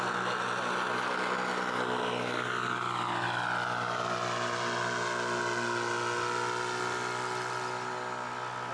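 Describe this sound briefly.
Small model-airplane engine and propeller running as the vintage RC plane flies past.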